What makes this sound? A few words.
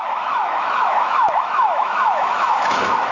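siren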